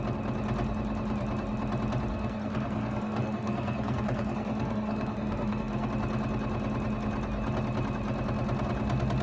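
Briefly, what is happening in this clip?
Juki Exceed HZL-F600 domestic sewing machine running steadily, its needle stitching through a layered, batted quilt as the quilt is moved freehand under the foot for free motion quilting.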